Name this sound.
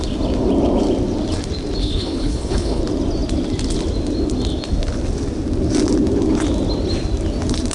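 bonfire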